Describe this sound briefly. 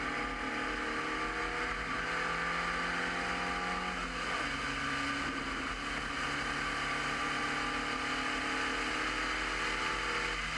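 Spec Racer Ford Gen 2's four-cylinder engine at racing speed, heard onboard.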